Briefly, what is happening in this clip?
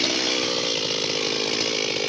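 Large Stihl two-stroke chainsaw running at high revs while cutting into a very thick tree trunk. The engine note sags and recovers over and over as the chain bites into the wood.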